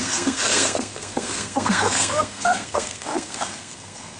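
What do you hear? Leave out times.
Two-week-old puppies squeaking and whimpering.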